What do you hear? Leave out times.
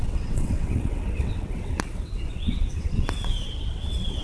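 Low wind rumble on the microphone.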